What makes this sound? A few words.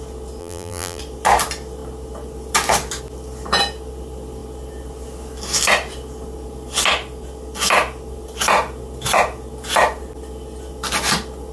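knife chopping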